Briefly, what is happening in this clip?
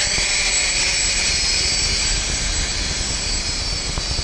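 F450 quadcopter's brushless motors giving a steady high-pitched whine.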